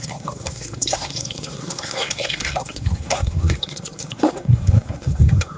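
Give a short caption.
Water splashing and dripping.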